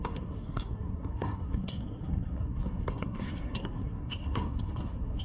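Tennis balls being struck by rackets and bouncing on a hard court: sharp knocks at irregular intervals, the loudest about a second and a half and four and a half seconds in. A steady low rumble of wind on the microphone lies underneath.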